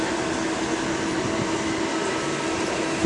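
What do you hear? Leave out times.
Red double-decker diesel bus drawing up at a stop, its engine idling with a steady hum while it stands.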